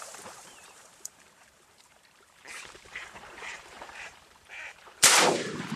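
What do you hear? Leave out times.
A duck quacking in a quick run of short calls.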